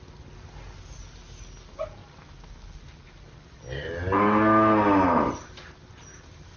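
A cow mooing once: a single long call of about a second and a half that rises and then falls in pitch, a little past the middle.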